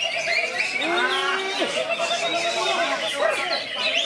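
Cucak ijo (green leafbird) singing among many other songbirds at once, a dense mix of overlapping whistles, warbles and trills, with a steady warbling trill running through.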